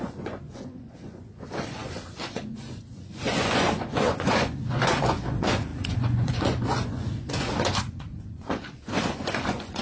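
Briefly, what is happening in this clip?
Clear plastic packet of a salwar suit piece being handled and opened: rustling and crackling plastic.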